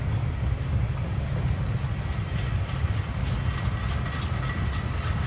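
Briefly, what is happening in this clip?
TasRail diesel-electric freight train passing.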